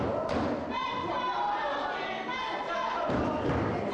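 Impacts in a wrestling ring: a sharp smack about half a second in, then a heavy thud of a body on the ring canvas a little after three seconds, over voices shouting in the hall.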